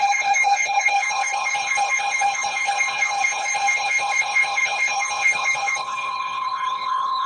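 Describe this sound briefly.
A Midland weather radio's alert: a fast warbling siren together with rapid pulsing beeps.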